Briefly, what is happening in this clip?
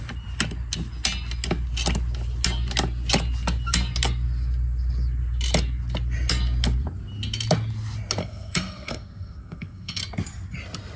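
Hand-cranked barbed-wire fence stretcher ratcheting.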